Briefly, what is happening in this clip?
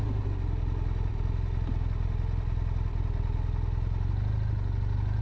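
BMW R1200RT's boxer twin engine running at a steady, low road speed, with wind and road noise, heard from a camera on the bike's dash.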